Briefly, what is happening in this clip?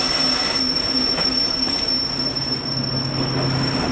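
Freight train of open gondola wagons rolling past, pulled by a locomotive.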